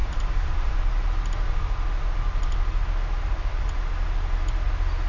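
Computer mouse clicking faintly five times, about one click a second, over a steady low hum in the recording.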